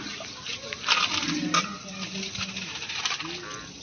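Steel spoon stirring gram-flour batter in a steel bowl, clinking sharply against the bowl a few times.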